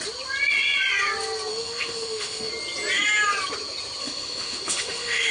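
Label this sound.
macaque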